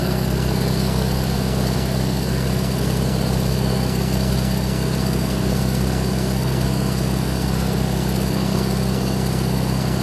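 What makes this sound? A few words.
generator engine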